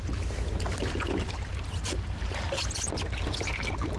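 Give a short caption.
Epic V9 surfski under way: irregular splashes of paddle strokes and water rippling along the hull over a steady low rumble.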